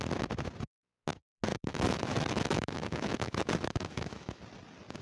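Wind buffeting the phone's microphone: a loud, crackling rumble that cuts out abruptly a few times and comes back.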